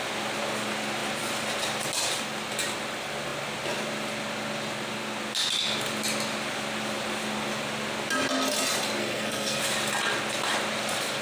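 Foam bulkhead pieces and a hot-wire foam cutter being handled and set down on a wooden table: a few sharp knocks and clatters, the loudest about five and a half and eight and a half seconds in, over a steady low hum.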